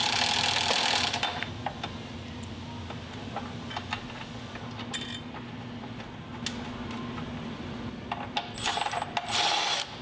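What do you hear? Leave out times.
Hand tools working on metal: scattered clinks, knocks and clicks as a bracket is bolted onto a car's rear cross member, over a steady hum.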